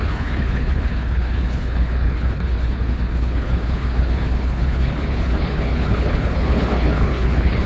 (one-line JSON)
{"title": "Minrong Park, Taipei City - Quiet little park", "date": "2014-04-27 13:16:00", "description": "Quiet little park\nSony PCM D50+ Soundman OKM II", "latitude": "25.04", "longitude": "121.54", "altitude": "14", "timezone": "Asia/Taipei"}